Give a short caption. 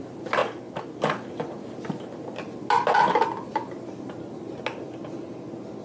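Irregular sharp plastic clicks and knocks from handling a Nerf Stryfe blaster while fitting AA batteries into it.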